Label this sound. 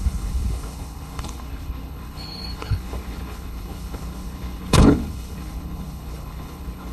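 car warning chime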